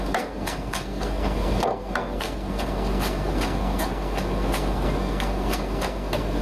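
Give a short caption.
Kitchen knife slicing and chopping garlic cloves on a plastic cutting board: irregular sharp knocks of the blade against the board, some in quick runs.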